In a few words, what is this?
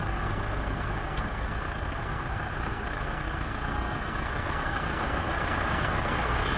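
diesel engine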